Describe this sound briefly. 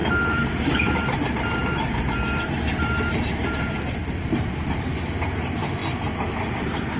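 Heavy construction machinery's diesel engines running, with a reversing alarm beeping in an even repeating pattern.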